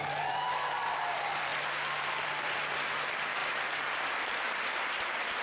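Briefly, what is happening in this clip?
Audience applauding.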